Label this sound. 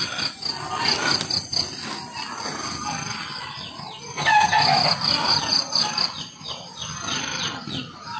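rooster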